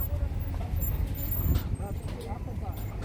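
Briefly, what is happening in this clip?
A GMC SUV's engine running close by, a steady low rumble, with a crowd's voices murmuring in the background.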